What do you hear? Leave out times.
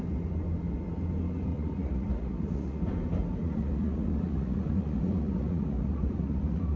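Hankai Tramway streetcar running between stops, heard from inside the car: a steady low rumble of wheels on rail and motors, with a couple of sharp clicks.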